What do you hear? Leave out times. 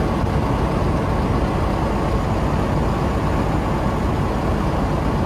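ČKD class 754 diesel locomotive idling at a standstill: a loud, steady engine rumble.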